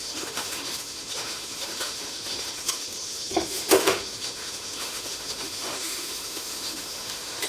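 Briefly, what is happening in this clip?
Kitchen tap running into a sink while lentils are rinsed.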